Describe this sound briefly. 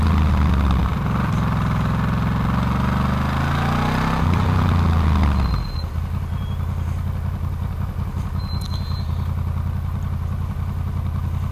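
A 2008 Honda VFR800's V4 engine heard through its stock exhaust from a microphone close to the silencer, revving up and down as the bike accelerates and slows through the gears.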